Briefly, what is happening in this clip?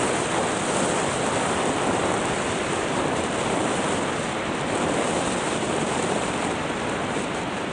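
Skis gliding over groomed snow with a steady rushing hiss, mixed with wind rushing over the microphone.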